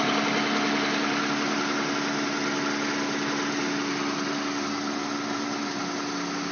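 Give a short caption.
1986 Chevrolet Sprint's carburetted 1.0 L three-cylinder engine idling steadily, growing gradually fainter. The owner says its carburettor needs rebuilding.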